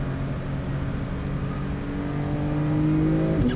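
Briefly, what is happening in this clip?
Porsche 911 (992) flat-six engine heard from inside the cabin, pulling under acceleration and rising steadily in pitch.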